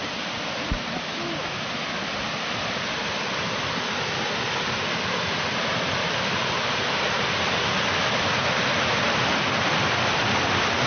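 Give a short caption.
Waterfall rushing in a steady wash of water noise.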